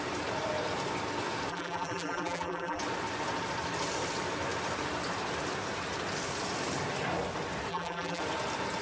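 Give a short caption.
Gildemeister AS20 multispindle automatic lathe running.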